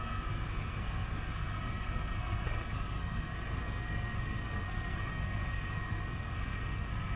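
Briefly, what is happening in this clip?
Helicopter in flight heard from inside the cabin: a steady, dense low rumble of engine and rotor with a constant high-pitched whine on top.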